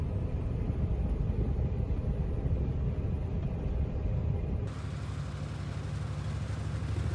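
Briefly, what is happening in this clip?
Steady drone of a John Deere 9670 combine heard from inside its cab while harvesting wheat: engine, header and threshing running together.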